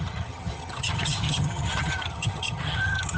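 Open-field ambience in a sheep pasture: a low wind rumble on the microphone, scattered light clicks, and three short, thin bird chirps in the second half.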